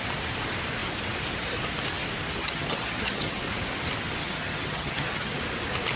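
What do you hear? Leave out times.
Scattered sharp clicks and taps of small bamboo and wooden pieces being handled and fitted together by hand, over a steady hiss of forest ambience. Faint short high chirps recur now and then.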